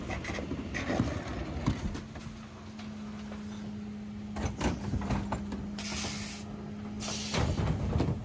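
Mercedes Econic refuse truck running behind its Faun Variopress body with a steady hum, with several metallic knocks and clanks from the bin lifter and bins. Two sharp bursts of air hiss come a little past halfway.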